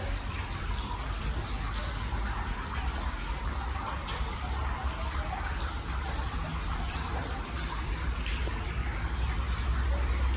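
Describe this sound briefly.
Steady trickle of running water, an even, unbroken splashing with no pauses.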